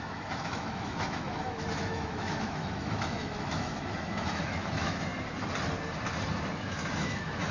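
Children's ride-on train running along its track: a steady rumble with frequent irregular clicks and rattles from the wheels and cars.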